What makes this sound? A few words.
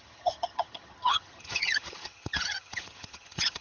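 plastic wrapper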